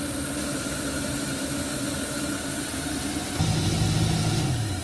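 Handheld electric vacuum cleaner running steadily with its nozzle in a car's cabin filter housing. About three and a half seconds in, a deeper, louder hum comes in for about a second, then drops away.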